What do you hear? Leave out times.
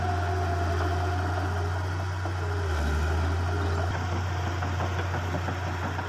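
Diesel engines of a small Komatsu bulldozer and a dump truck running at a steady low drone.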